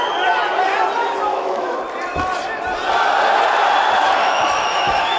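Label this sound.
crowd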